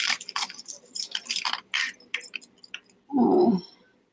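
Clear plastic bag crinkling and metal jewelry chain rattling as a long chain is drawn out of a bag of mixed costume jewelry, in irregular short rustles and clinks. A brief hum of voice comes about three seconds in.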